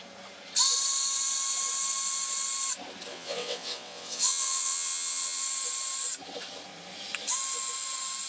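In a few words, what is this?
drill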